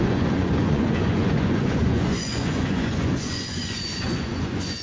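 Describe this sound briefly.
Freight train's hopper and tank cars rolling past close by: a steady rumble of steel wheels on the rails.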